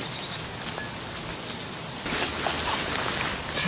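A steady, high-pitched chorus of insects trilling without a break.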